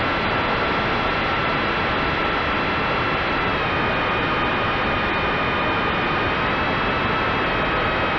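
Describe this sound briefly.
RC model plane's motor and propeller, heard from the onboard camera: a loud, steady rush of air noise with a motor whine that steps up and down in pitch a few times as the throttle changes.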